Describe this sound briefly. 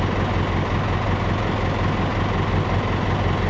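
A combustion engine running steadily at one constant speed: an even, low hum with a rumble underneath that neither rises nor falls.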